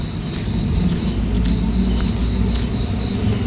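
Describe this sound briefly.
Crickets or other insects chirring steadily in the roadside vegetation, a pulsing high thin tone.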